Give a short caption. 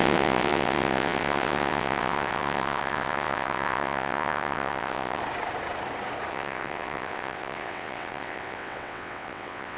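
A pair of Class 20 diesel locomotives, with English Electric eight-cylinder engines, work hard up a gradient; their low engine drone grows as they approach.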